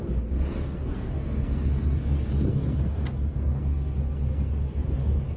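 Steady low rumble of a marine diesel engine, with wind buffeting the microphone. A single sharp click about three seconds in.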